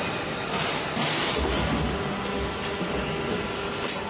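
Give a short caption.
Hydraulic injection moulding machine running a six-cavity PET preform mould.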